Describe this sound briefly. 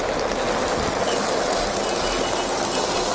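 Heavy diesel dump trucks running at a construction site: a steady engine drone with low throb and broad road and dust noise, keeping an even level throughout.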